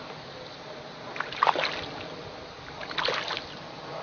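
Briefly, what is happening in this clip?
A hooked fish splashing at the surface in several short bursts as it is played close to the boat, over steady water lapping.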